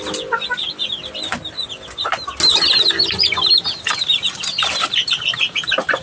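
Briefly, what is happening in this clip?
A brood of chicks peeping rapidly in short, high, falling calls.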